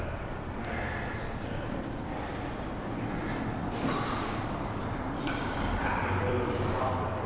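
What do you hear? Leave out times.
Indistinct voices in a large gym room.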